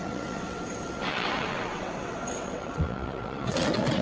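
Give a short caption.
Steel roof-sheet roll forming machine running with a steady hum and a thin whine.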